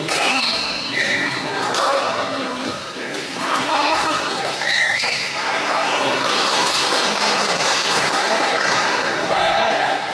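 Badminton doubles rally: rackets strike the shuttlecock in a series of sharp smacks, with players and spectators shouting over it, the shouting loudest just after nine seconds in.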